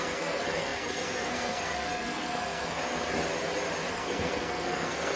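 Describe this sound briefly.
Shark upright vacuum cleaner running steadily as it is pushed over a hard laminate floor, its motor a constant whine over rushing air.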